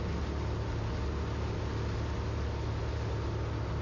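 Centurion Ri230 wake boat's inboard engine running steadily under way, a low drone under the rushing hiss of its breaking surf wake.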